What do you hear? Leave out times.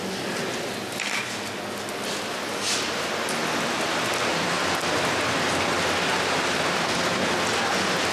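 Smouldering matches on a wall giving off a steady crackling hiss, with a few sharp pops, as their embers burn out.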